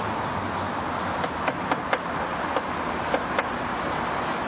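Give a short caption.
Steady city street traffic noise.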